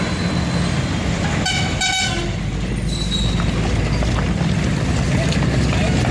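Street traffic noise with two short toots of a vehicle horn, about two seconds in.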